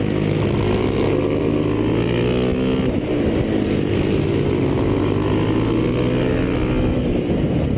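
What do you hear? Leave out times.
KTM 525 single-cylinder four-stroke motorcycle engine under race load, close to the handlebar-mounted camera. It revs up and drops back repeatedly through gear changes and corners.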